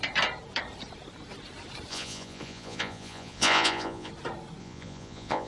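Portable electric pruning shears cutting water sprouts from an apple tree: a series of sharp snips and clicks at uneven intervals. The loudest cut comes a little before three and a half seconds in and is followed by a brief hum.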